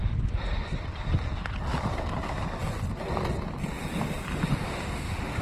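Wind buffeting an action camera's microphone while a mountain bike rolls along a dirt singletrack, with scattered small knocks and rattles from the bike going over the trail.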